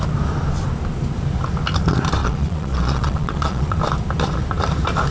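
Light scattered clicks and crinkly scraping as fingers pick and peel a piece off a plastic RC car differential, over a low steady hum.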